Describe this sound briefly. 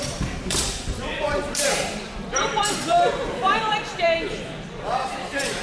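Steel fencing swords striking each other in a HEMA bout.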